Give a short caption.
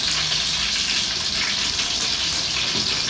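Chicken pieces sizzling in oil in a frying pan, a steady hiss with scattered small crackles.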